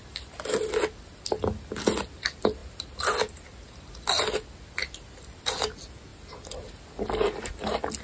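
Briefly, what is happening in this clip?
Close-miked mouth sounds of a person chewing and biting raw aloe vera leaf gel with honey: a dense run of short, irregular clicks.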